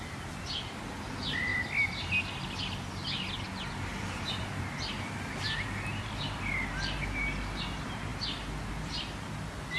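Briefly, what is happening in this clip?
Small wild birds chirping and calling, many short repeated notes with a few quick sliding calls, over a steady outdoor background hiss.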